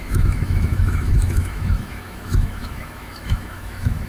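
Computer keyboard keys pressed at an uneven pace while text is deleted and retyped: scattered clicks and soft low thumps, the sharpest click near the end.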